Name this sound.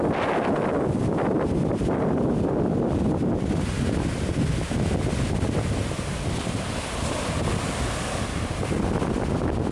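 wind and surf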